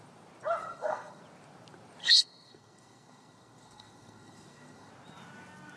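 A stock dog barking twice, short and quick, about half a second in, followed a second later by one very brief, sharp, high-pitched rising sound, the loudest moment.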